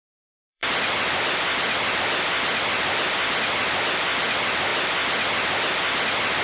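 Harsh, unchanging static-like roar that cuts in suddenly about half a second in. It is the turbocharged Civic's exhaust on anti-lag at the two-step rev limiter, so loud that the recording is overloaded and the individual bangs merge into solid distorted noise.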